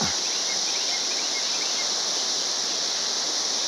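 A steady, high-pitched drone of a periodical (17-year) cicada chorus fills the background. About a quarter second in, a brief tone falls steeply in pitch.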